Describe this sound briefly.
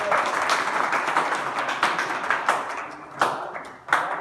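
A group of people applauding.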